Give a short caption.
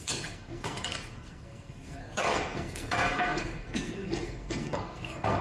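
Aluminium profiles and hand tools knocked and clinked against each other and a metal saw bench: a string of separate metallic knocks and clinks.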